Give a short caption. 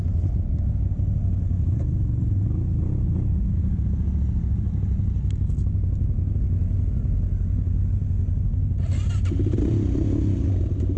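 Motorcycle engine running steadily and loud.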